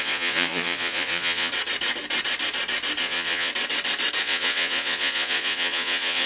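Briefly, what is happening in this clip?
Spirit box, a handheld radio rapidly sweeping through stations, played through a small external speaker: a steady rasping hiss of radio static chopped into a fast, even stutter.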